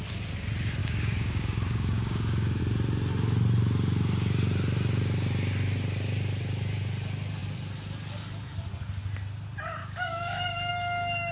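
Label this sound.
rooster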